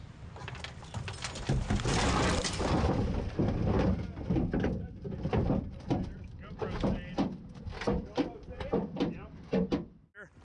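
The stripped, rusted body shell of a 1983 Toyota Tercel wagon being rolled over onto its side by hand: a rushing scrape about one and a half seconds in, then a string of knocks and clunks from the sheet-metal body until about nine and a half seconds in.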